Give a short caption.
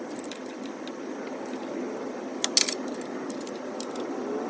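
Scattered light metallic clicks and clinks as the new VVT solenoid and its bracket hardware are handled and fitted on the engine.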